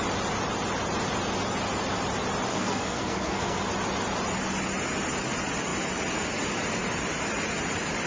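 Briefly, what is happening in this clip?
Wärtsilä 20V32 twenty-cylinder medium-speed engine running loud and steady, a deep hum under a dense hiss.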